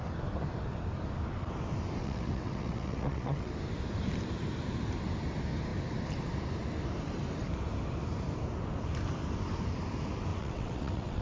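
Steady rushing of water pouring through a small dam spillway, with wind buffeting the microphone.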